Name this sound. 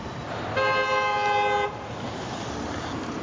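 car horn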